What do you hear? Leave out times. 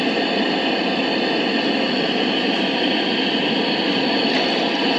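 Coleman propane camp grill's burner, just lit, running with a steady hiss.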